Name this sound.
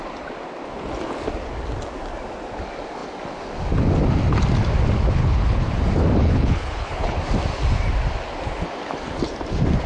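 wind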